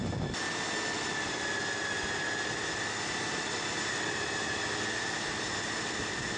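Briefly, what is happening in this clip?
Vermeer compost turner running as it works through a compost windrow.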